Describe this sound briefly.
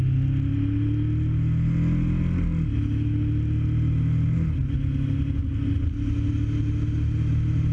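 Onboard sound of a road vehicle's engine pulling away and accelerating, its pitch climbing and dropping back several times as it shifts up through the gears, over a steady road and wind rumble.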